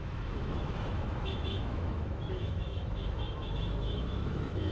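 Steady road traffic noise with a heavy low rumble, and a series of short high-pitched beeps from about one and a half seconds in.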